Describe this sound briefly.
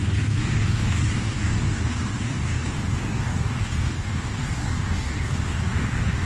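A car running, heard as a steady low rumble with a faint hiss above it.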